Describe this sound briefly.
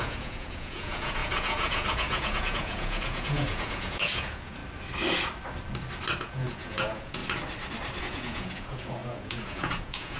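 Colour pencil rubbing on paper in quick, fine back-and-forth strokes as a drawing is coloured in, faint, stopping briefly now and then.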